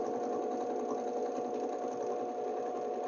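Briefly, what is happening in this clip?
Domestic sewing machine running continuously while free-motion quilting through the quilt layers, a steady hum with the rapid chatter of the needle.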